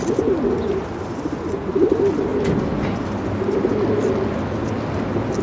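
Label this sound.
pigeon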